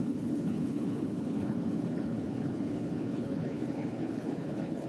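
Steady low drone of jet engines and airflow heard inside a jet airliner's passenger cabin, from a window seat.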